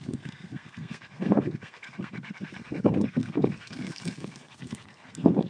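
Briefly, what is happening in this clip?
A dog panting hard, in quick runs of breaths that swell and fade several times.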